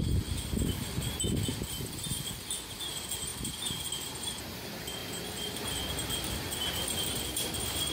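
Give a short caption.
Glass wind chimes (fūrin) tinkling faintly now and then.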